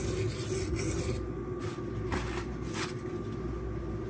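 Magnacut steel knife blade being ground on a silicon carbide sharpening stone: quick rasping strokes that stop about one and a half seconds in, followed by three short separate strokes. The edge is being ground to raise a burr.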